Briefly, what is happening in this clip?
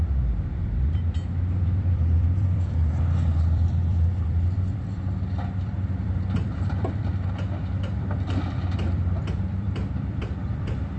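Komatsu hydraulic excavator's diesel engine running under load as it digs and loads, its low hum dipping and rising as the hydraulics work.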